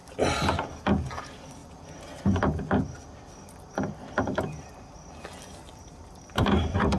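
A gray squirrel's hide being peeled back off the carcass by hand in short, hard pulls: about six separate bursts of tearing, rubbing noise, the loudest near the end. The hide is tough and resists.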